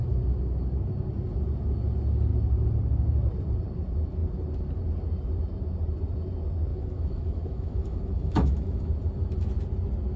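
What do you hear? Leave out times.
Bus cabin on the move: the engine and road give a steady deep rumble.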